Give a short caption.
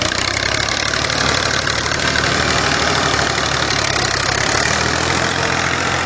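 Al-Ghazi tractor's three-cylinder diesel engine running under load while it pulls a tine cultivator through the soil.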